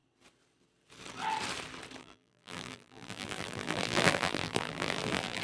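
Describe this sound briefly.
Crinkling and rustling of dry material handled by hand, with short light knocks in between.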